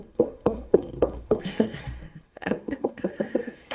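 A quick run of light taps or knocks, about five a second.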